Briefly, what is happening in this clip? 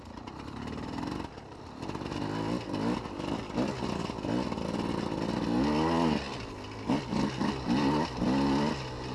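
Enduro dirt bike engine heard close from on board, revving up and down again and again under hard acceleration and backing off through corners.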